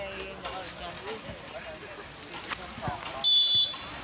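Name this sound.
whistle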